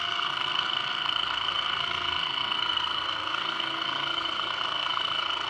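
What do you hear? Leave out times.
Vintage toy steam engine with a brass boiler running steadily under steam, its spinning flywheel and piston making a steady, high whir.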